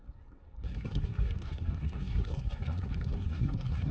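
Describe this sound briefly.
Water lapping and trickling against the hull of a small drifting boat.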